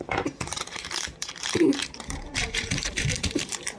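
Plastic snack wrapper crinkling and crackling in irregular bursts as a chocolate bar is unwrapped by hand, with a short laugh near the middle.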